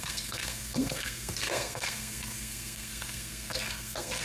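Gond (edible gum) pieces sizzling as they fry in hot ghee in a wok, stirred with a wooden spatula that gives scattered clicks and knocks against the pan. The gum has puffed up, the sign that it is fried through.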